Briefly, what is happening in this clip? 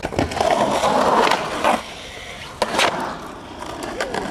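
Skateboard wheels rolling on concrete, with sharp clacks of boards popping and landing.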